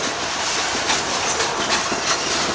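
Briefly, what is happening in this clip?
Freight train of open-top hopper wagons rolling past close by, its wheels clacking over the rail joints in a continuous run of clicks and rattling.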